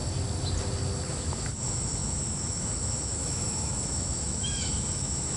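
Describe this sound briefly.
Steady high-pitched chorus of insects buzzing, over a constant low rumble.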